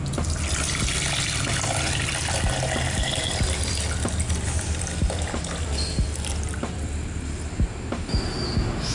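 Thin caramel syrup poured from a pan into a glass bowl: a steady stream splashing into the liquid from about half a second in, easing off and thinning to drips near the end.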